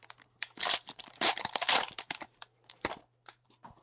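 Foil wrapper of a 2016 Panini Elite Extra Edition baseball card pack being torn open and crinkled. The loudest tearing comes about a second in and lasts about a second, followed by a few short clicks.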